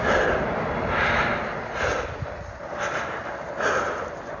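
A hiker's heavy breathing, faint and even, with a puff of breath about once a second from the effort of a steep uphill climb.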